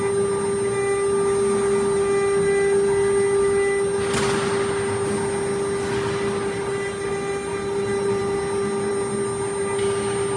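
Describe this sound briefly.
A CNC wood router's water-cooled spindle running with a steady whine while the head moves over an MDF board.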